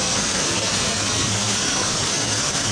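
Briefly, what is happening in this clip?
A steady, even hiss of noise that holds the same level throughout.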